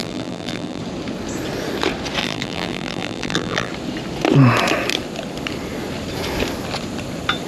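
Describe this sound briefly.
Ratchet strap being threaded and worked through its metal ratchet buckle, with scattered light clicks and rattles.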